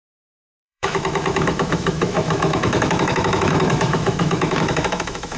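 Textile machinery, a loom, clattering in a rapid, even rhythm over a steady hum. It starts suddenly about half a second in and fades away near the end.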